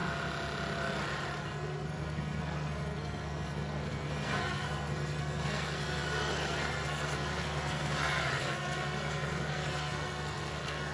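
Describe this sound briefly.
Tractor engine running under load, driving a PTO-mounted stump grinder whose toothed rotor chews into a tree stump; the grinding noise rises and falls over the steady engine.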